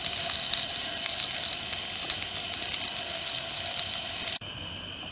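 Leftover bluegill pieces and buns sizzling in a frying pan: a dense, steady crackle. Near the end it cuts to a quieter steady high chirring of crickets.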